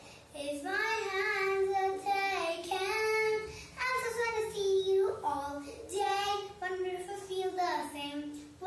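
A young girl singing solo, in phrases of long held notes with short breaks for breath between them.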